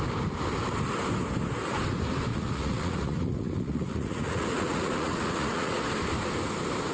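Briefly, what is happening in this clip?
Steady wind noise on the microphone over sea waves washing against rocks.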